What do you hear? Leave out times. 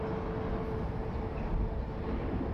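Large ro-ro passenger ferry's machinery running as it eases in to its berth: a steady low rumble with a constant droning hum.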